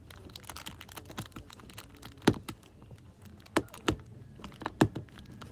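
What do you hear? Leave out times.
Plastic wrapper of a dental floss pick crinkling as it is torn open and handled.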